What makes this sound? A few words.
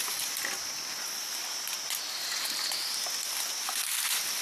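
insects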